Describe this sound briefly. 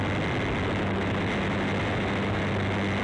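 Electric motor and propeller of a GWS Slow Stick RC plane in flight, heard through its onboard FPV microphone: a steady hum with a high whine, over a dense hiss.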